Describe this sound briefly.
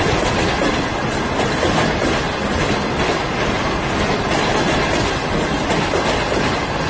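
Green-liveried Chinese conventional passenger coaches rolling past: steady wheel-on-rail noise with many clacks of the wheels over the rails.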